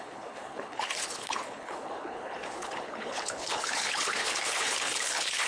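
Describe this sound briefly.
Shallow stream water sloshing and splashing as a hand landing net is scooped through it and lifted out dripping, with trickling and scattered small splashes between.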